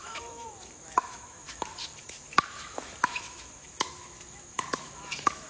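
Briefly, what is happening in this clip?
Pickleball play: hard paddles hitting the plastic ball, with the ball bouncing on the court.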